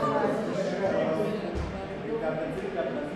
Cologne - Goooooooaaaaaaal at the FIFA World Cup 2010
Watching the World Cup game England vs. Germany when Lukas POdolski strikes 2:0